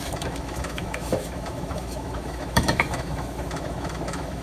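A wooden spoon stirs shrimp, tomato and herbs in a nonstick frying pan, giving a few soft knocks over a steady low hum.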